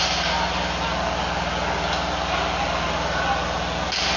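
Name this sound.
jai-alai ball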